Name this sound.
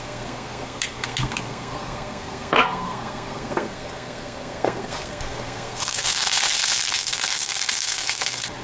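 egg frying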